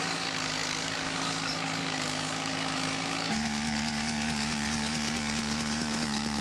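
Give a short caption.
A machine's engine runs steadily.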